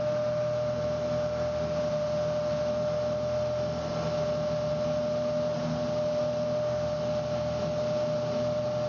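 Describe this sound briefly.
A light propeller aircraft's engine running at a steady speed, heard from inside the cabin. A strong constant hum sits over a lower engine note.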